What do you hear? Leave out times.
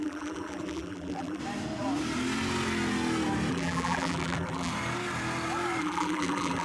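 AMCA modified sedans racing on a dirt speedway oval, several engines running hard, their pitch rising and falling as the cars accelerate down the straights and back off into the turns.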